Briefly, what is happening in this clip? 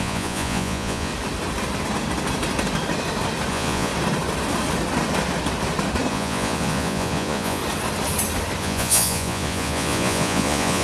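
Freight train boxcars rolling past close by: a steady rumble with the clatter of steel wheels over the rail joints.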